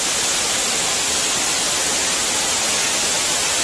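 Loud, steady rushing of a waterfall close to the microphone.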